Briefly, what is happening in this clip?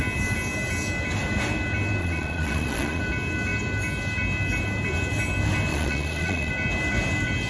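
Union Pacific autorack freight train rolling steadily past a grade crossing: a loud, even rumble of the cars with faint clicks of wheels over the rail joints, and the crossing's warning bell ringing steadily over it.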